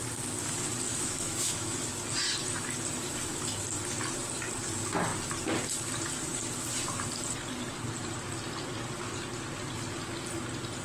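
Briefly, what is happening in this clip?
Beef chapli kababs frying in hot oil in a pan: a steady sizzling hiss.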